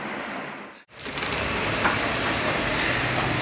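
Steady rumbling background noise. It drops out abruptly just over half a second in, then returns louder and holds steady.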